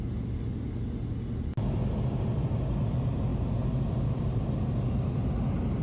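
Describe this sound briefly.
Light aircraft's propeller engine droning steadily, heard from inside the cabin in flight.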